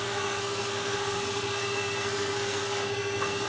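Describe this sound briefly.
Dahlih MCV-1450 vertical machining center's 50-taper spindle running steadily at its top speed of 6,000 RPM: a constant hum with a steady whine.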